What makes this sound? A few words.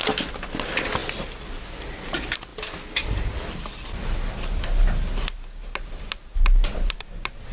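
clicks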